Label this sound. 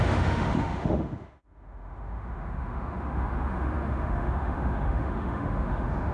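highway traffic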